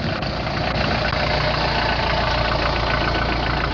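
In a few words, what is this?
car engine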